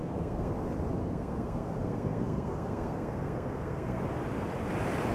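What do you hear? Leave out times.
Ocean surf on a sandy beach: a steady rush of waves breaking and washing up, with a wave now and then breaking a little louder.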